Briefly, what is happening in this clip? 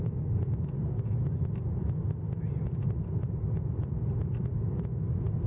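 Cabin noise inside a Boeing 737-900ER descending on final approach: a steady low rumble of its CFM56 jet engines and airflow past the fuselage, heard at a window seat over the wing. Faint scattered ticks run through it.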